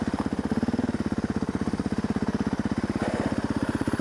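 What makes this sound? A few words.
motorcycle engine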